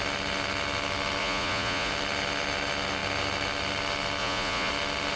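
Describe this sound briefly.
Paramotor engine and propeller running at a steady throttle in flight, an even drone with a constant hiss over it.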